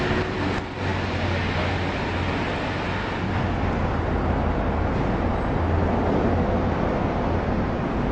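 Steady rumble and hiss of road traffic, vehicle engines idling and passing under a covered concrete roadway.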